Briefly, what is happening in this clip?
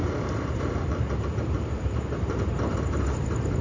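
Passenger express train pulling out of a station at low speed: a steady low rumble of the coaches and wheels on the rails.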